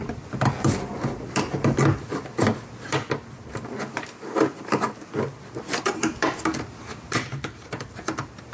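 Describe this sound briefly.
Honda S2000 door panel being pried off with a plastic trim tool: irregular clicks, taps and rubbing of plastic on the door.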